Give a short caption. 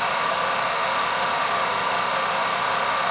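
Steady engine whine over a rushing hiss, several fixed tones held without change.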